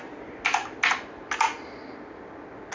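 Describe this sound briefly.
Havit HV-KB378L mechanical keyboard keys being pressed.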